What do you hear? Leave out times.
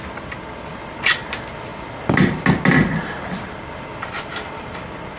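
Small handling noises of a servo and its tray being pushed into place inside a carbon-fibre tail boom: light clicks and taps.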